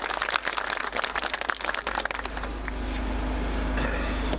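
Crowd applauding with hand clapping, which dies away about two seconds in. A steady low hum is left after it.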